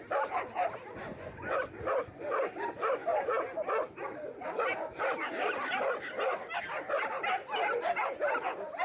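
Dog barking over and over, several short barks a second.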